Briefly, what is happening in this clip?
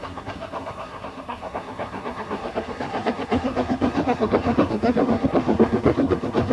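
Isle of Man Railway 3-foot-gauge steam locomotive working a train: rapid, even exhaust beats and the clatter of the running gear.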